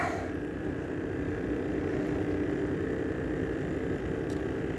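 A boat engine running steadily, an even drone that holds the same pitch throughout.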